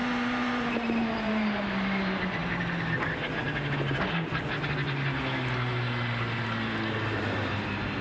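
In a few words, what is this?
car engine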